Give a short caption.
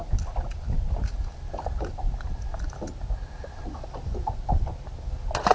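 Water lapping and knocking against a bass boat's hull under a low wind rumble, with small clicks and knocks of pliers, lure and rod being handled on the deck.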